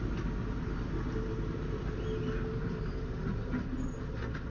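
Heavy goods vehicle's diesel engine running at low revs, a steady low rumble.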